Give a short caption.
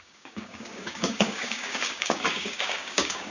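Plastic wrapping and a cardboard box being handled and pulled open.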